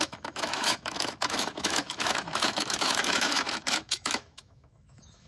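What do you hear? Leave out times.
Dried scallop shells clattering and clicking against one another and the plastic bin as a hand rummages through them.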